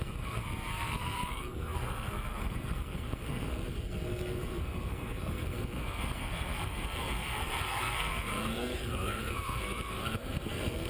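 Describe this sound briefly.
BMW E36 M3's straight-six engine revving up and down hard, heard from inside the cabin, with the tyres squealing in long wavering stretches as the car drifts.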